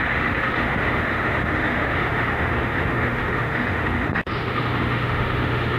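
Steady trickling of water in a small landscaped tub pond, an even hiss of running water. A sharp click and a brief dropout come about four seconds in.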